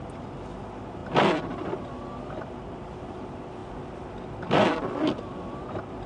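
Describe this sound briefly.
Steady car running noise heard inside the cabin while driving on a snowy road.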